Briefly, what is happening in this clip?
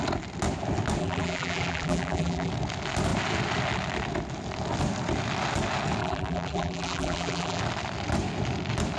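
Aerial fireworks display: a rapid, irregular series of shell bursts and bangs over a dense noisy rush.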